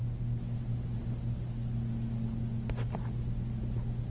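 A steady low background hum, with a few short clicks about three seconds in and one more near the end.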